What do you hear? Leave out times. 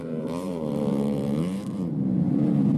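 Race motorcycles with small underbone (bebek) engines accelerating hard on a dirt grasstrack. The engine note repeatedly climbs in pitch and drops back as the riders open and close the throttle through the corners.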